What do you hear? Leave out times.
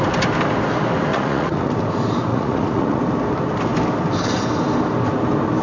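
Steady road and engine noise inside a moving car's cabin.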